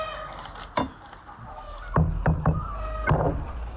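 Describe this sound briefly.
A large knife cutting through a raw goose carcass on a wooden board: several sharp knocks of the blade against the board, with short squeaky creaks of skin and joints giving way under it.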